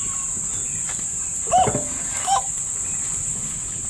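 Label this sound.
insect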